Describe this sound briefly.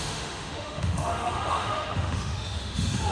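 Basketball bouncing on a hardwood court, with repeated short thuds that echo in a large gym hall. Players' voices talk and call out over it.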